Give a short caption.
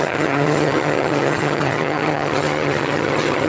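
A Scarborough RT (TTC Line 3) train of UTDC ICTS Mark I cars running along the track: a steady rumble of wheels on rail with a few sharp clicks, slowly getting quieter.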